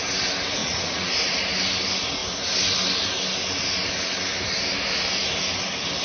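Twin-engine propeller aircraft taxiing with its engines running, a steady low propeller drone under a wide hiss.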